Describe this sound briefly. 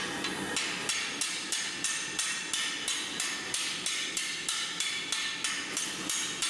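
Blacksmith's hand hammer striking a red-hot iron bar on an anvil.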